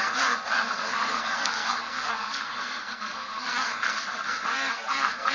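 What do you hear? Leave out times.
Large flock of domestic ducks, mostly Pekins, quacking all at once with many overlapping calls.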